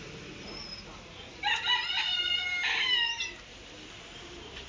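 A rooster crowing once, a single call of about two seconds starting about one and a half seconds in, over a steady low background hum.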